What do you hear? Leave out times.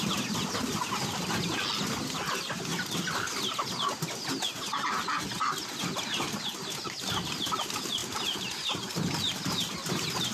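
A flock of domestic chickens clucking and calling while they feed, with scattered short ticks and knocks.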